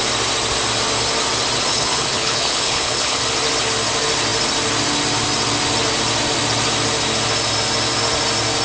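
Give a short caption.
Steady high-pitched whine and hiss of a quadcopter drone's motors and propellers, with several held tones that waver slightly.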